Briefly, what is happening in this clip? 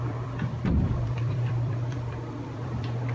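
A few short, sharp knocks and clicks, four in all.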